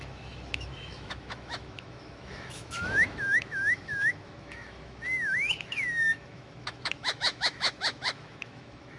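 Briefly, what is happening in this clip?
Indian ringneck parakeet whistling and chirping.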